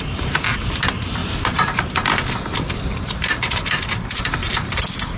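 Irregular light clicks and rattles of a throttle cable's metal end fitting and housing knocking against a steel frame bracket as it is worked through by hand.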